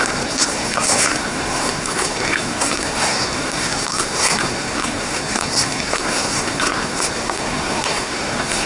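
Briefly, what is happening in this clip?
Boston terrier chewing and gnawing a stuffed plush toy, making faint, irregular soft clicks and crunches of teeth in the fabric and stuffing.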